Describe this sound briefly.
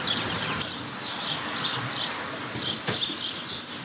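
Small songbirds chirping over steady outdoor background noise.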